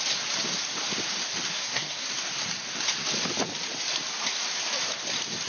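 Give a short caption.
Hail and heavy rain pelting down: a steady hiss of rain with many separate sharp hailstone impacts all through it.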